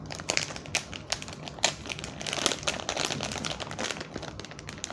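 Plastic bag of a squishy toy crinkling and crackling in the hands as it is opened to take the squishy out: a run of sharp crinkles, densest a little past halfway.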